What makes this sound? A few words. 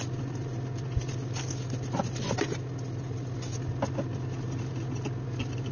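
rolling pin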